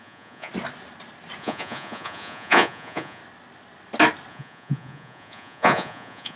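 Small objects being picked up and put down on a wooden cabinet: a scattered series of clicks and light knocks, the three loudest about a second and a half apart.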